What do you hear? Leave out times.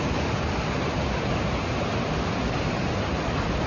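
Mountain creek rushing over boulders in whitewater rapids: a steady, full rush of water.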